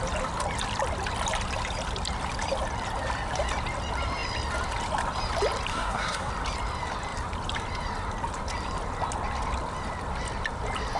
Fisksätra Holme - Sur le bord de l'ïle
Sur le bord de l'île, on entend toujours en fond les voitures. Parfois aussi des bateaux et régulièrement le train.